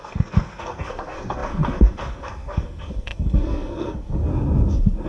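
Podium microphone being handled: irregular knocks and bumps, with one heavier thump about one and a half seconds in, over a low background murmur in the hall.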